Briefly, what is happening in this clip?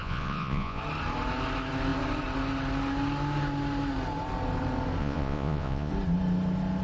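BMW E36 325i's 2.5-litre straight-six engine heard from inside the cabin while drifting.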